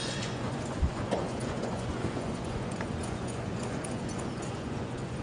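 Quarter horse's hooves thudding on soft arena dirt as it lopes, with a few louder thumps about a second in and near the end.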